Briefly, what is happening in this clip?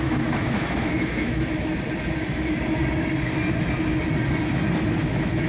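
Cars of a freight train rolling past close by: a steady rumble of steel wheels on rail with a held ringing tone running through it, and an occasional faint click.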